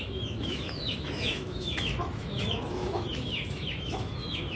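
Birds chirping: a steady run of short, high-pitched calls that fall in pitch, two or three a second, with a few fainter lower calls among them.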